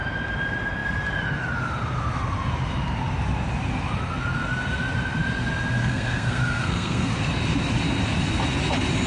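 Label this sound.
steam train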